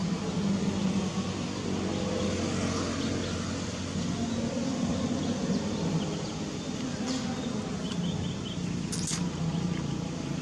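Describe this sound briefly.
A motor vehicle engine running steadily: a low, even rumble, with a few faint sharp clicks.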